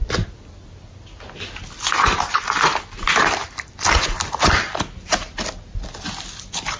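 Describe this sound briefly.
Hands stretching, folding and squeezing thick clay-mixed slime, the surface tearing with sticky crackles and pops. The crackling comes in two busy spells, with sparser, quieter crackles between them.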